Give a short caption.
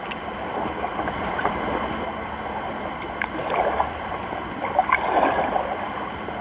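Shallow water lapping and sloshing at a rocky shoreline, heard from just under the surface.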